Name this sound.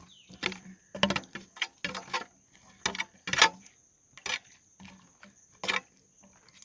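spatula stirring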